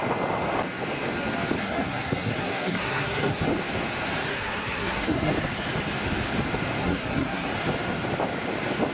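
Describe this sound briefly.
Steady jet-engine noise from a Gulfstream twin-engine business jet rolling along the runway.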